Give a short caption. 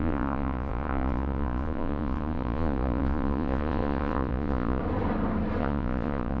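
City street traffic: a steady low engine hum.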